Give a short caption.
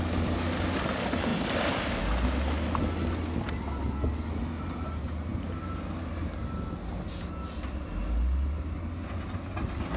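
Diesel engines of heavy dump trucks and wheel loaders running steadily.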